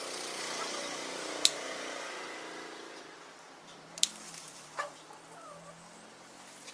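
Red-handled scissors snipping curry leaf stems: two sharp snips about two and a half seconds apart, then a softer one. Underneath, a background drone like a passing engine swells and fades over the first half.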